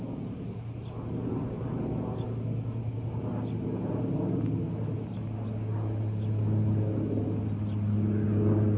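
Firefighting propeller aircraft flying low overhead: a steady engine drone with a deep hum that cuts in abruptly just after the start and grows louder, loudest near the end.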